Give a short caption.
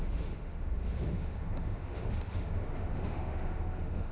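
Double-decker bus in motion, heard from on board: a steady, loud low rumble of engine and road noise.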